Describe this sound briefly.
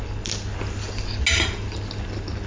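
Fork and cutlery clicking and scraping on china plates while eating, with a few sharp, ringing clinks of crockery.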